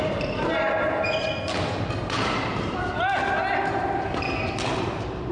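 Badminton rally on a court floor: a few sharp racket strikes on the shuttlecock, with sneakers squeaking as players move, in a large hall.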